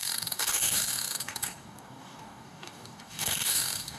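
Recoil pull-starter of a two-stroke chainsaw engine yanked four times in two pairs, each pull a short rasping whirr; the engine does not catch.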